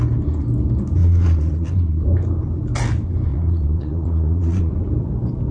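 Close-miked chewing and mouth sounds of a person eating, with a few sharp clicks, the strongest about halfway through, over a steady low hum.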